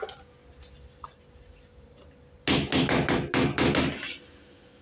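Small hard plastic toy kitchen pieces being handled and set down on a table: a soft clatter at the start, then just past halfway a quick run of about eight sharp plastic clacks over a second and a half.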